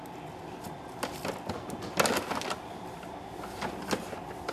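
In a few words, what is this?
paper bag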